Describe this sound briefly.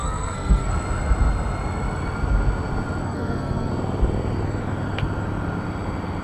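Propellers of a large multi-engine RC model of the Hughes H-4 Spruce Goose, droning at a pitch that slowly sinks as it throttles back onto the water.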